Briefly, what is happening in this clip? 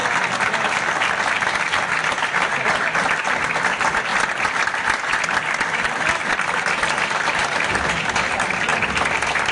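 Audience applauding.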